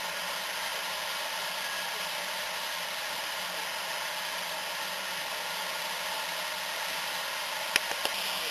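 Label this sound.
steam locomotive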